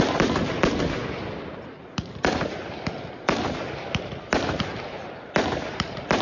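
Svea Fireworks 'Spartacus' 76-shot fireworks cake (20, 25 and 30 mm tubes) firing: a string of sharp bangs, roughly two a second at uneven spacing, some in quick pairs, each trailing off in a fading echo before the next.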